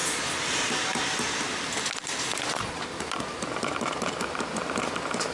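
Handling noise from the microphone test of the speaker: a steady hiss with scattered sharp clicks and knocks, the loudest cluster about two seconds in.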